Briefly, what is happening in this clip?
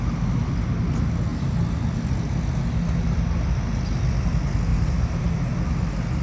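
Steady low drone of motor vehicle engine noise, an even hum that holds with no distinct events.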